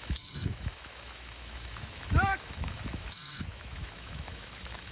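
Two loud, short, high whistle blasts about three seconds apart, with a single goose-like honk between them.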